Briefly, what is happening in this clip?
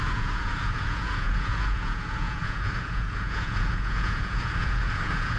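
Motorcycle riding along at speed: a steady engine drone under constant wind rush on the camera microphone.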